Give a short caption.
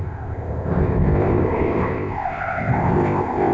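Dodge Challenger's engine revved hard in repeated rising-and-falling bursts as its rear tyres spin.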